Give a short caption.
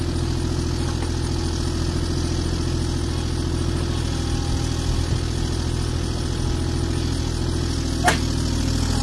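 Kubota mini excavator's diesel engine running steadily as the machine digs and swings, its note shifting slightly under hydraulic load.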